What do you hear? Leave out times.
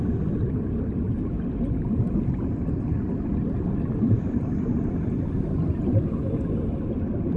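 Bath water heard from below the surface: a steady, muffled low rumble, the way sound reaches ears submerged in a bathtub.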